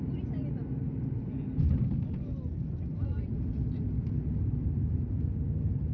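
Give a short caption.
Airliner cabin noise during landing: a steady low rumble of engines and airflow.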